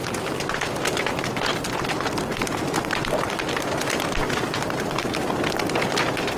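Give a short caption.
Fire crackling: a dense, irregular run of sharp pops and snaps over a soft hiss.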